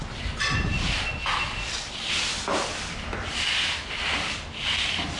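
A hand finishing tool scraping across the surface of freshly poured concrete in a series of strokes, about one a second, with a few sharp knocks between about a half and two and a half seconds in.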